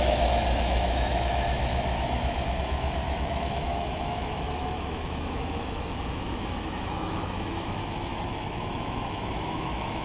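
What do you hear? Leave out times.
NJ Transit passenger train passing at speed.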